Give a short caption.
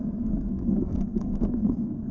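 Mountain bike riding fast down a rough gravel and dirt trail, heard from a camera mounted on the bike: a steady low rumble of tyres and wind, with frequent clicks and rattles as the bike goes over stones and bumps.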